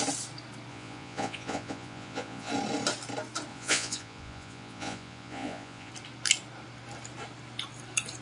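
Fresh longans being handled: scattered short crackles and snaps, a second or more apart, as fruit is pulled off the stems and the thin, brittle shells are cracked open. A low steady hum sits underneath.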